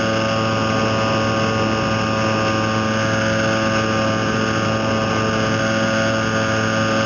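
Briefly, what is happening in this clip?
Nanolight trike's small engine and pusher propeller running at steady power in flight: one even drone that holds its pitch.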